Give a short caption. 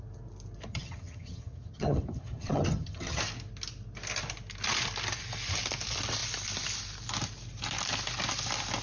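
Crinkling and rustling as seasoning is handled and sprinkled over a raw chicken, with many small irregular clicks.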